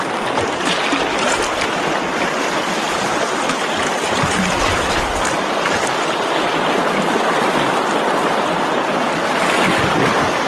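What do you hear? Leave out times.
Rushing, splashing water of a shallow river riffle around a kayak, growing steadily louder as the kayak moves into the fast, choppy water.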